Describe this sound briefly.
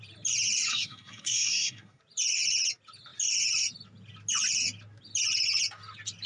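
A flock of budgerigars chirping and chattering.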